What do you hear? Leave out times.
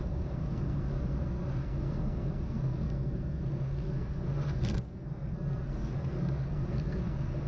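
Steady rush of wind and road noise on a bicycle-mounted camera moving in a tight pack of road racers at about 35 km/h, with a low steady hum and a few sharp clicks.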